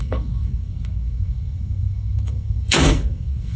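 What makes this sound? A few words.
compound bow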